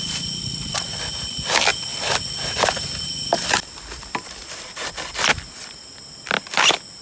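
Irregular sharp snaps and crunches from a slotted bamboo pole worked against the flower bunches at the base of a young oil palm, breaking them off (castration). A steady high insect drone runs underneath.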